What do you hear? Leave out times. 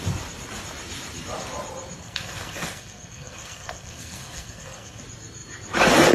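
An elephant trampling and tearing a felled palm tree.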